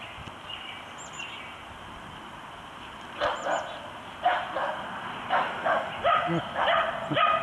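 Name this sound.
dog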